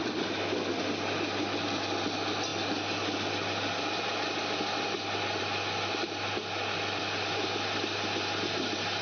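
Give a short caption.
Electric flour mill (chakki) running steadily while grinding spice into powder: a constant low motor hum under a dense grinding noise.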